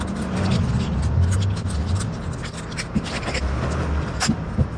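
Hand vegetable peeler scraping the skin off a butternut squash in short repeated strokes, over a steady low hum. It ends in a sharp knock near the end as something is set down on the cutting board, followed by a couple of lighter taps.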